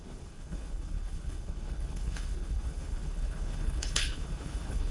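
Mode selector knob of an Oshima K3CN-26 rotary hammer drill clicking twice as it is turned between settings, over a steady low rumble.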